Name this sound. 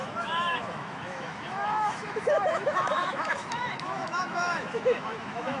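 voices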